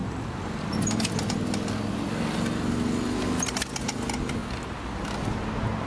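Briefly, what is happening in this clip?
Harley-Davidson Panhead V-twin engine running at a steady idle, with a few sharp metallic clicks and rattles scattered through.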